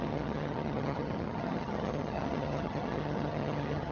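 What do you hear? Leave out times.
Intermodal freight train's container cars rolling by on the rails with a steady clickety-clack of wheels over the track.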